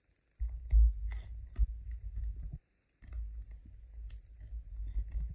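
Yellow padded bubble mailer being handled and opened: paper rustling and crinkling with scattered clicks over a low rumble, a knock about a second in, and a brief pause just under three seconds in.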